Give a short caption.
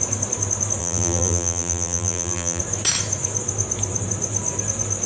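Crickets chirping in a steady, fast-pulsing high trill.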